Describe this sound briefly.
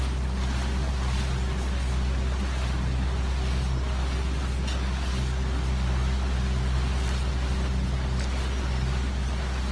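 Small boat's engine running steadily under way, a low even hum, with water washing along the hull and wind on the microphone.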